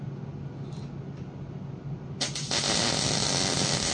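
Electric arc welding a tack weld on a steel engine-mount bracket: about halfway in the arc strikes with a brief crackle, then settles into a loud, steady sizzling crackle that carries on past the end.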